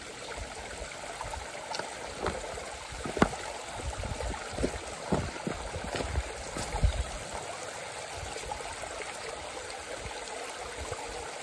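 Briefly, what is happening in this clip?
A small mountain stream trickling over rocks, steady throughout.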